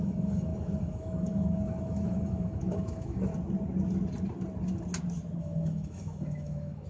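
Scania coach's diesel engine running at highway speed, heard from inside the cabin: a steady low drone with a thin higher whine over it, its pitch dropping slightly about five and a half seconds in. A few faint clicks and rattles.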